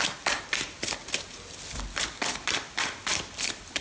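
A deck of tarot cards being shuffled by hand: a quick run of sharp card snaps, about three a second, with a short pause a little before the middle.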